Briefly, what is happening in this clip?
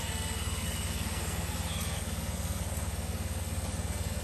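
A combustion engine running steadily at a constant low speed, with no revving.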